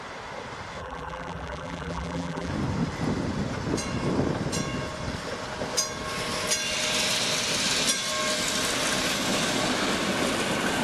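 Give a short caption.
PCC streetcar rolling past at low speed: steel wheels rumbling on the track, with a run of sharp clicks over the rail joints.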